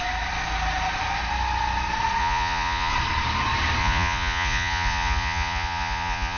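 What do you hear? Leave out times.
Racing engine running hard, its pitch rising and falling continuously as it accelerates and slows, over a steady low rumble.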